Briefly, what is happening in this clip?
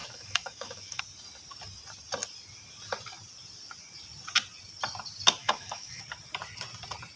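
Wire connectors being pulled off an electric bicycle's controller: a run of sharp plastic clicks and small rattles of wires.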